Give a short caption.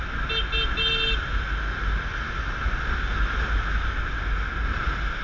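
Riding a Yamaha Mio Classico scooter through city traffic: steady low wind and road rumble with the scooter running underneath.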